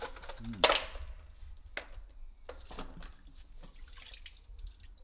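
Water dripping and splashing into a drain from a hauled-up fishing magnet and its rope: a string of sharp drips and splashes, the biggest about a second in, over a steady low rumble.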